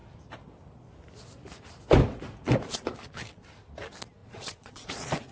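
Footsteps on pavement with scattered small knocks. Two sharp thumps, about two and two and a half seconds in, are the loudest sounds.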